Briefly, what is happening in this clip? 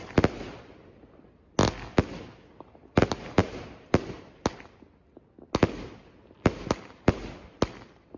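Consumer aerial fireworks launching and bursting.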